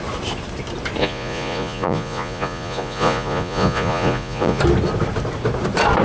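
Hand work in a truck's engine bay: a rag rubbing and a tool being worked at a radiator hose clamp, giving scattered light clicks and knocks, one sharper knock about two seconds in and a cluster of louder clicks near the end.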